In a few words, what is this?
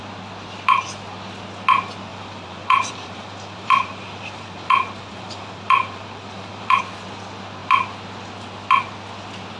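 metronome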